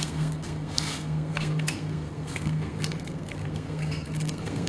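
Food being handled during preparation: irregular clicks and soft wet squishing, over a steady low mechanical hum.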